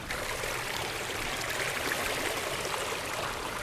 Helikoptertransport auf der Lauchneralp
Bach und vor allem Helikopter mit Baumaterial auf der Alp, Wetter durchzogen, nicht so heiss wird es heute, Gewitter sind möglich.